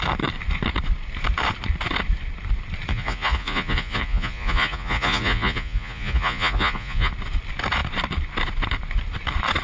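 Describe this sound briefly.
Mountain bike ridden fast down a rough dirt singletrack: tyres rolling on the dirt over a steady rushing noise, with the bike rattling and many sharp knocks as it hits bumps.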